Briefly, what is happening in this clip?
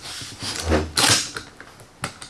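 Bar clamps being fitted and tightened on glued wood strips around a bending form: scattered clicks and knocks.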